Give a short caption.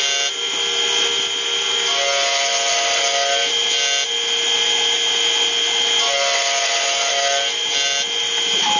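Milling machine cutting teeth into an A2 tool-steel ratchet blank, sped up sevenfold.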